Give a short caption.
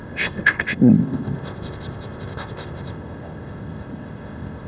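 Felt-tip marker squeaking and scratching across paper as lines are inked, faint.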